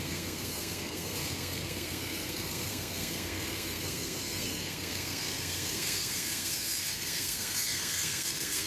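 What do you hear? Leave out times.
MIG welding on steel square tubing: a continuous hissing arc noise over a low mains hum.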